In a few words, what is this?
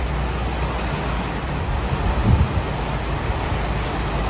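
rain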